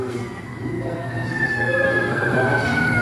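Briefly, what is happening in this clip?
A sustained high tone, several pitches together, gliding slowly and steadily down in pitch while growing louder, over faint voices.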